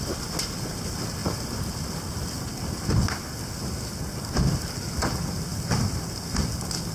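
Fire burning on a Polaris snowmobile, with irregular sharp pops and cracks about once a second, a few of them carrying a dull thump.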